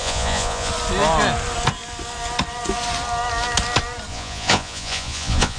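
Hand tools chopping through green fodder stalks: about six sharp, irregular cutting strokes in the second half, over a steady faint hum and low voices.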